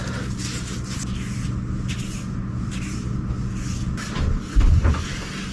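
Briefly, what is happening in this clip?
A low steady hum.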